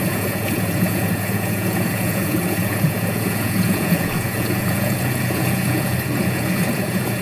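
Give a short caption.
Motorboat engine running steadily at low speed, a constant low drone.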